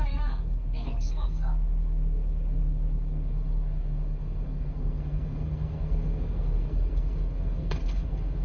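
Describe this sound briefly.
Steady low drone of a small truck's engine and road noise heard inside the cab while it drives slowly in city traffic, with faint voices at times.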